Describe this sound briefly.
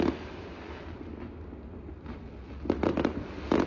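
Aerial fireworks shells bursting in quick volleys of sharp bangs.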